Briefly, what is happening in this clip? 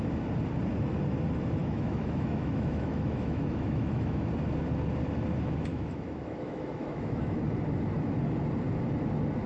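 Steady cabin noise of a jet airliner in cruise: a constant drone of engines and rushing air, heard from a window seat by the wing.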